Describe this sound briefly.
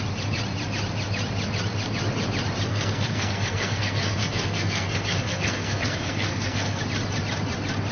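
Battery-powered flapping-wing ornithopter in flight.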